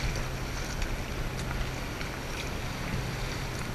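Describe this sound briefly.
Kayak paddle strokes and choppy water splashing and sloshing against the hull, with wind rumbling on the microphone.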